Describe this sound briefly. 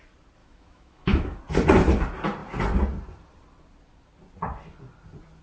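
A box being knocked and scrabbled at by playing kittens: a sharp knock.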